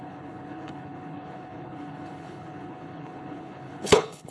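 Steady engine drone with a constant hum inside a small boat's cabin. About four seconds in, a sharp loud knock and a few smaller knocks and rubbing as the phone is handled and fingers cover the microphone.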